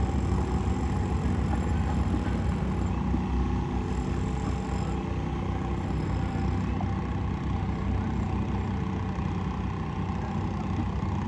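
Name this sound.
engine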